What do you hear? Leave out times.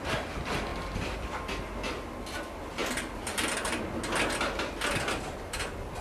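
A freight train of covered hopper cars rolling past at close range: steel wheels rumbling and clattering on the rails, with frequent metallic clanks.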